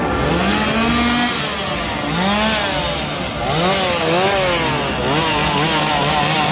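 Two-stroke chainsaw revved again and again, its pitch swooping up and down in quick waves, then held high for a couple of seconds before dropping off near the end.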